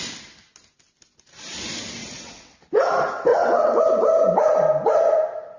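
Small dog whining and yapping in a run of short pitched cries for about three seconds, starting about halfway in. Before it, two short rushing noises.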